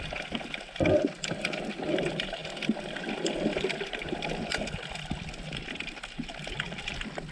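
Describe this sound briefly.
Sea water heard underwater: a steady wash of noise with scattered faint clicks and crackles, and a few dull thumps.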